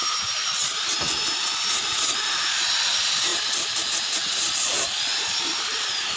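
Angle grinder with a sanding pad running against the wooden slats of a chair seat: a steady high motor whine over the hiss of abrasion. The whine sags in pitch a few times as the pad is pressed into the wood, and the tool falls away right at the end.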